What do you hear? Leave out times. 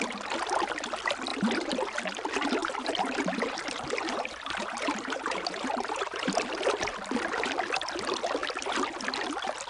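Gentle lake waves: a steady wash of water with many small splashes and trickles.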